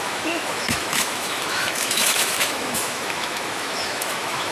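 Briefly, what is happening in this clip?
Machete chopping into a soft, rotten log.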